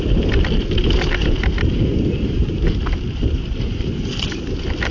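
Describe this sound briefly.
Mountain bike riding down a dirt forest trail: wind buffeting the on-board camera's microphone as a steady low rumble, with irregular knocks and rattles from the bike going over the rough ground.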